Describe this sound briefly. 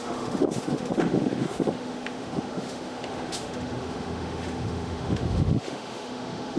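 Indistinct talk.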